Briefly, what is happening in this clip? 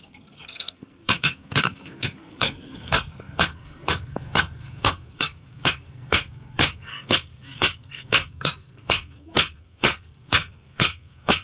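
Hand hammer striking red-hot steel on an anvil, forging a spear blade.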